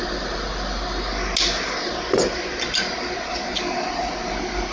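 Sharp clicks and taps of tools being handled at a soldering bench, three or four of them a second or so apart, over a steady low hum. A short high beep sounds near the end.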